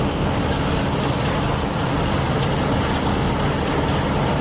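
Heavy engine running steadily, a low, even drone with no change in pitch.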